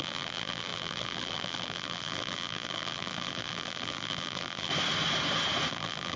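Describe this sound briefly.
Band sawmill's blade running and sawing through a rain tree log, a loud steady noise with a high whine.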